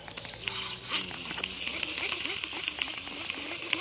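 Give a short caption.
Birds chirping and a steady high insect drone, with a few sharp clicks.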